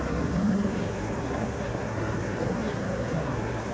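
Distant regional passenger train of MD coaches rolling slowly through the station yard: a steady low rumble, with a brief low hum just under a second in.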